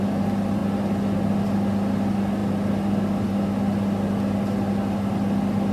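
Steady low electrical hum with a faint hiss, unchanging throughout: background room tone.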